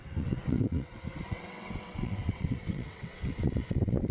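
Small electric motor and propeller of a radio-controlled foam model jet whining faintly and steadily as it flies, its pitch bending slightly about one and a half seconds in. Gusty wind rumble on the microphone is the loudest sound.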